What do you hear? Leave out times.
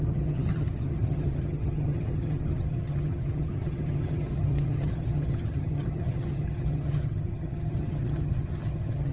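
Boeing 747-400 landing rollout heard from inside the cabin: a loud steady rumble with a steady tone running through it, spoilers up as the jet slows on the runway.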